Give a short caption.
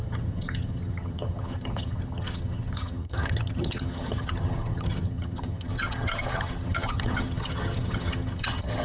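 Close-miked eating by hand: wet chewing and crunching of fried vegetables, with squishing as curd rice is mixed by hand, over a low steady hum.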